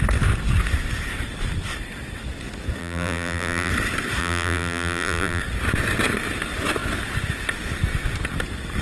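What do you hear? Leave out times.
Snow crunching and scraping with rustling of winter clothing as someone moves through a narrow snow tunnel, with scattered small clicks and crackles.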